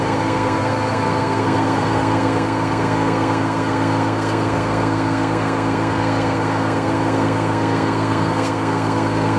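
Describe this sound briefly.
The engine powering a belt-driven circular sawmill runs loudly as the big saw blade comes up to speed.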